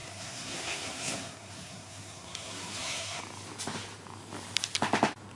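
A ginger Persian kitten purring steadily while being stroked. Near the end comes a louder burst of rapid pulses that stops abruptly.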